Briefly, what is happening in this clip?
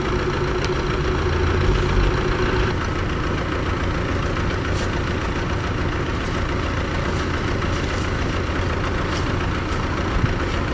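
Heavy road-works machine's diesel engine idling steadily.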